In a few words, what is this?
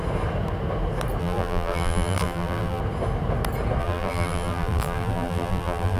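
rumble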